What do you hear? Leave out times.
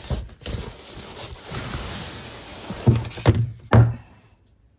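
Packaging wrap rustling, crinkling and tearing as it is pulled open by hand.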